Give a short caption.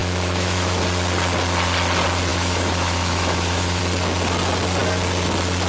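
A motorboat's engine running steadily at speed.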